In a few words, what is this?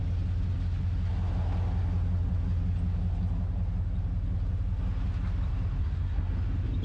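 truck engine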